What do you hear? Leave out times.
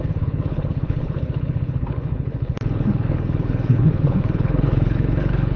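Motorcycle engine running steadily at low revs while the bike rides over a rough, stony dirt track, with clatter from the bike.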